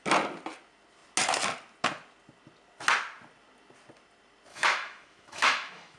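Kitchen knife chopping through chunks of peeled long melon (bottle gourd) onto a plastic cutting board: a series of separate knife strokes at uneven spacing, about a second apart.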